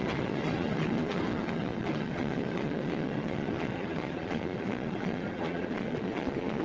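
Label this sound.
freight train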